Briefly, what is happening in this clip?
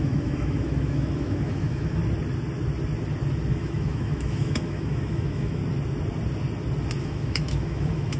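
A steady low mechanical hum, like a fan or motor running, with a few light clicks.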